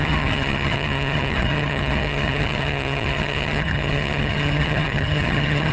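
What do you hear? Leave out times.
SCCA Spec Racer Ford's engine at racing speed on track. Its note climbs and drops back several times as it pulls through the gears, over a steady rushing noise.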